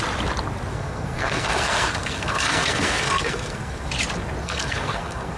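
A bucket dipped into lake water beside a small boat and tipped out again: water sloshing and gushing, loudest about one and a half and two and a half seconds in, with small knocks against the boat.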